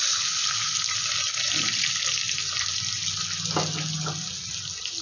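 Chopped onions freshly added to hot sesame oil in a steel pot, frying with a loud, steady sizzle that slowly eases.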